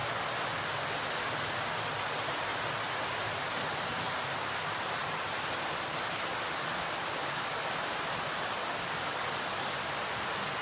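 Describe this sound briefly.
Steady, unbroken rush of running water from a koi holding tank's water circulation.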